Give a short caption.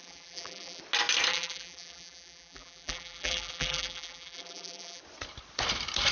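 Metal clicks, knocks and rattles of parts being handled on a drill press head as its gearbox cover is worked off.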